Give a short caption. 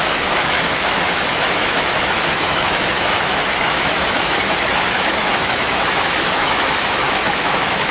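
Sisal rope-making machine running, twisting and winding sisal rope: a loud, steady mechanical noise with no distinct beat.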